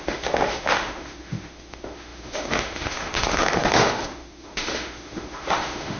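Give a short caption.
Stiff brown paper postal wrapping crinkling and tearing in irregular rustles as it is cut open and peeled away from a taped cardboard box.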